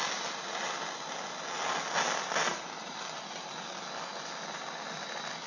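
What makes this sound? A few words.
torch flame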